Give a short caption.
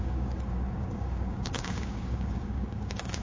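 A 300-shot combination roman candle firing.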